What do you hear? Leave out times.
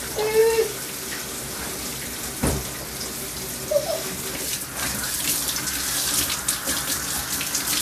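Water spraying from a tub's handheld bath sprayer, a steady hiss. A few short high cries that rise and fall break through it now and then.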